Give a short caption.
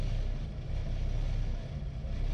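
Race car engine running at a steady high pitch, heard from inside the cockpit.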